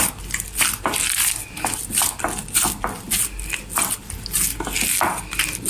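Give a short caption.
Hands kneading wet wheat-flour dough in a glass bowl.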